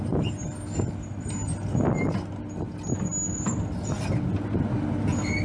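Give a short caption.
2002 Kobelco SK210 LC excavator's diesel engine running as the machine works its boom and bucket.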